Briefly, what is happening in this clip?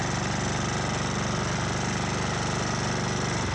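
Simplicity Regent lawn tractor's newly swapped engine running steadily.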